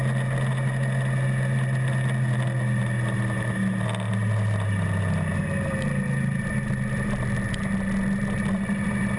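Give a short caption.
Motorcycle engine running at track speed with a rider and passenger aboard.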